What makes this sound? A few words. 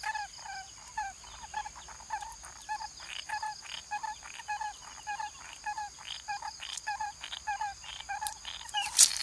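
bird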